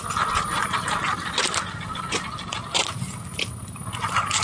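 Small RC buggy driving over dry dirt clods: its electric motor whines faintly while the tyres crunch and click over the crumbly ground, with a sharper crack about three seconds in.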